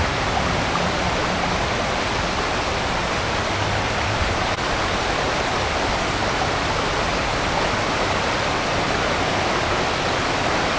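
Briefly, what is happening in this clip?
Steady rushing of running floodwater.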